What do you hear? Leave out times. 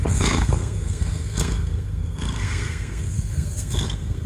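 A domestic cat purring faintly and steadily, close to the microphone, with small rustles of fur and movement.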